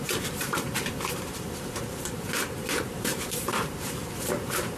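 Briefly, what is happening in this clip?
A deck of tarot cards being shuffled by hand, with packets of cards slapping and clicking together at irregular intervals.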